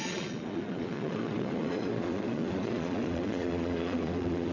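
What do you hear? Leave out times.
Double-stack intermodal freight train rolling past close by: a steady rumble of steel wheels on rail. Short high-pitched metallic wheel squeals break in several times.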